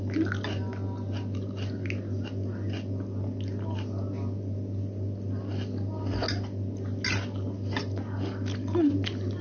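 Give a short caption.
A person chewing a mouthful of crisp lettuce and apple salad close to the microphone, a run of small wet crunches, over a steady low hum.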